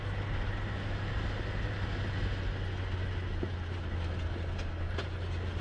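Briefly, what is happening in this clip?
Can-Am Maverick X3 side-by-side engine running steadily while driving a dirt track.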